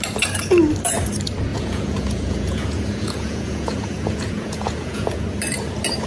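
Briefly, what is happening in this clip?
Metal fork and spoon clinking and scraping against a plate while eating: a few light clicks early on.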